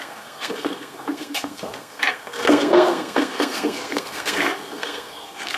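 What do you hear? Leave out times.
Irregular metallic clicks, knocks and scrapes as a long steel bar is worked against a D115 tractor engine block.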